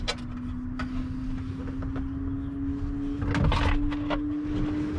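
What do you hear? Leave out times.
Clicks, taps and knocks of a hand tool and plastic trim as the small lower dash panel of a 2001 Chevy 2500 pickup is unbolted from its 7 mm bolts.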